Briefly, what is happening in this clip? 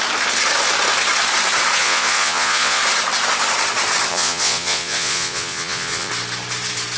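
Car driving off on gravel with its engine running under a steady crunching and crackling of stones, as a VCR is dragged and scraped along behind it on its cord.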